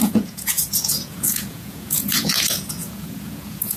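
Hands working with double-sided tape and paper craft pieces: a scattering of short, faint scratchy rustles and snips, bunched in the first three seconds.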